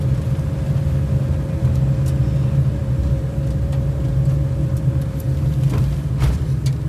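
Car interior noise while driving up a rising road: a steady low rumble of engine and tyres, with a faint steady whine that fades out about six seconds in and a single click near the end.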